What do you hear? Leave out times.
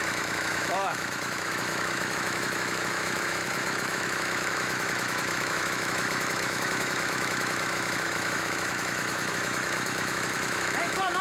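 Small Yanmar KT30 two-stroke, air-cooled single-cylinder engine running steadily.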